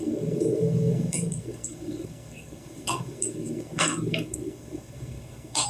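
Metal spoon clicking against a plastic tub while banana slices are turned in thick flour batter: several faint, sharp clicks spaced irregularly.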